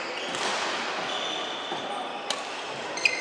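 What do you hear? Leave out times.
Badminton rally on an indoor court.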